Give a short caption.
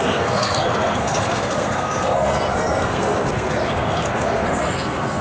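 Steady outdoor background noise with many short, high chirps scattered through it, like small birds calling.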